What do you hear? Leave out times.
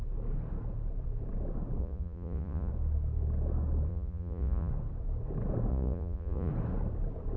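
Underwater pool sound.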